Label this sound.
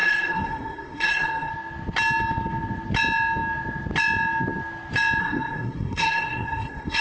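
crossing bell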